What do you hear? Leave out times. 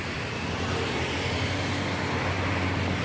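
Road traffic on a city street.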